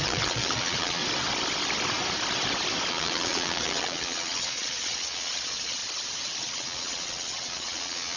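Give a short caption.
Coin-mint machinery running: a steady rushing, hissing noise.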